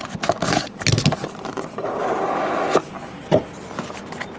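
Cardboard trading-card box being handled and opened: a run of short scrapes and taps, then about a second of steady rubbing scrape of cardboard against cardboard, followed by two sharp knocks.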